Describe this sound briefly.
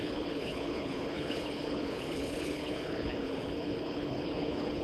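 Hydraulic pump of a scale RC Liebherr 960 SME excavator model running with a steady, constant hum while the bucket works over a truck's tipper body.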